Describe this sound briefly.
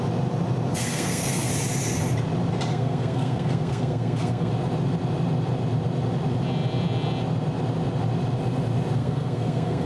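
Steady running rumble of a 413-series electric multiple unit, heard from its motor car's cab.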